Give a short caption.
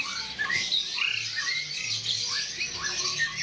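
A chorus of many caged birds, canaries among them, chirping and squawking over one another without a break.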